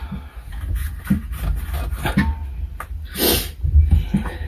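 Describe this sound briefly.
Scattered small clicks, knocks and rubbing as hands work on the rubber cooling hoses and plastic parts in a Sea-Doo's engine bay.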